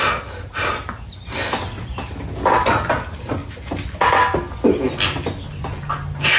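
A man's short, forceful breaths and grunts of effort, coming irregularly about once a second, as he strains through heavy incline bench press reps.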